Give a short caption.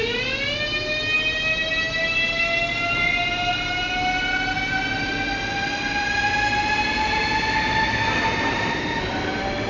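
ES2G Lastochka (Siemens Desiro RUS) electric multiple unit pulling away, its traction drive whining in a rising tone.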